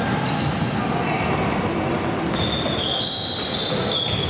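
Basketball players' sneakers squeaking on a hardwood gym floor as they run down the court, a string of short high squeaks over the steady low noise of the gym, with faint footfalls and ball bounces.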